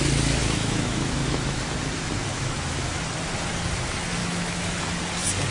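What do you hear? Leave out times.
Steady rain falling on a wet street and on an umbrella overhead, with a small car driving slowly past on the wet road, its engine humming low.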